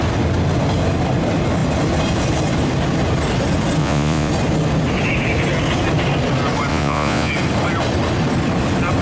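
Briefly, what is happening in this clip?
Loaded double-stack freight cars rolling past at close range: a steady, unbroken noise of steel wheels running on the rails.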